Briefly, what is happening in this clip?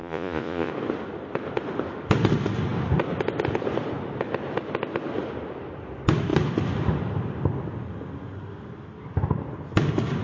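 Fireworks display: a long, dense stretch of crackling from many small bursts.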